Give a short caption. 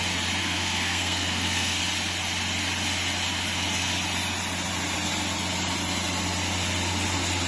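Horizontal plastic-flake dryer running: a steady low motor hum under an even whirring rush.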